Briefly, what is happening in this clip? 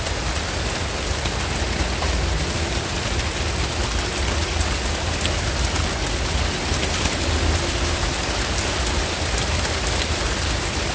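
Steady rain falling on palm fronds and broad garden leaves, with many small drop ticks and a low rumble underneath.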